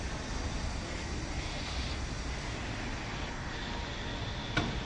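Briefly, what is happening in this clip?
Body shop background noise.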